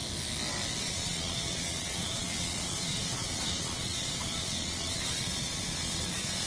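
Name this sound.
hair clippers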